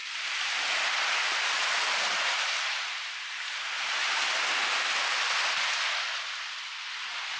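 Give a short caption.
Small waves breaking and washing up a sandy beach.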